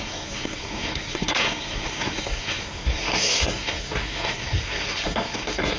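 A small red-eared slider turtle's claws clicking and tapping irregularly as it walks on a hard floor, with one louder click about one and a half seconds in and a brief scraping rustle about three and a half seconds in.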